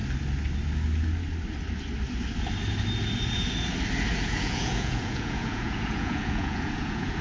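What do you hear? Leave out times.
City street traffic.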